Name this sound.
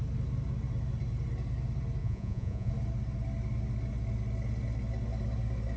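truck engine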